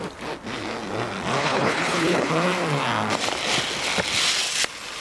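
Rustling handling noise, then a few sharp metal clicks near the end as a small latch bolt on a window frame is worked. A low voice hums and wavers briefly about one and a half seconds in.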